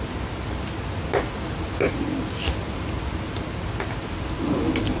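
A few faint, sharp clicks of a small watchmaker's screwdriver working the screws of a watch movement as they are tightened. The two loudest come about a second and a half and two seconds in, with a soft rustle and a quick double click near the end.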